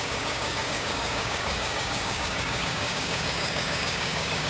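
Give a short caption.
A 1996 Cummins 6BT 5.9-litre straight-six turbo diesel running steadily on a test run.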